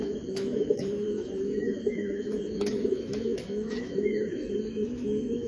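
Fantail pigeons cooing steadily, several coos overlapping, with occasional sharp clicks.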